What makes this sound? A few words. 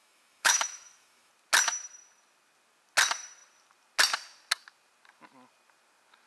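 rifle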